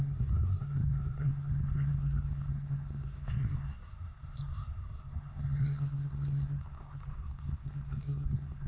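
Outdoor ambience: wind rumbling on the microphone, under a high insect trill that stops about three and a half seconds in and starts again a second and a half later, with scattered faint bird chirps.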